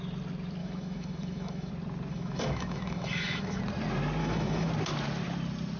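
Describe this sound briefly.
A 30 hp outboard motor running at idle, a steady low hum, as a small boat creeps in to a pontoon.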